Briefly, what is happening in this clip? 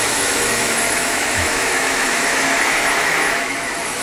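Shark Apex DuoClean Zero-M upright vacuum switched on after a few clicks.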